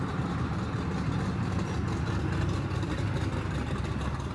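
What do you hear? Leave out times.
Engine of a street gasser pickup truck running loud as the truck drives past.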